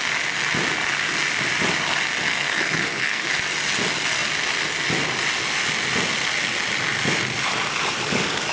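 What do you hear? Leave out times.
Steady hiss of foam spraying from a hand-held lance nozzle, mixed with a continuous scatter of small crackles.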